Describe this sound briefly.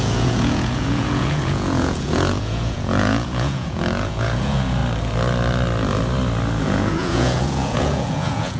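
Enduro dirt bike engines revving hard and unevenly, the pitch rising and falling with the throttle as the bikes claw up a steep loose climb.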